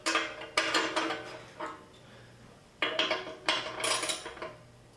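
A metal wrench clinking against a steel bumper and its bolts while a nut is tightened: sharp metal-on-metal strikes that ring briefly, coming in several clusters.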